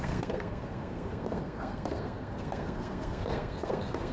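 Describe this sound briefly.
Soft tennis rally: a string of sharp pops, at uneven spacing, from rackets striking the soft rubber ball and the ball bouncing on the hard court.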